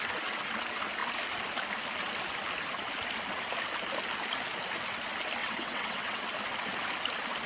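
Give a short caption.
Shallow stream flowing over rocks.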